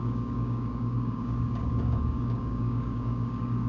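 A steady mechanical hum with a low droning tone. About two seconds in come a few faint clicks as a plastic water bottle is handled and tied on with string.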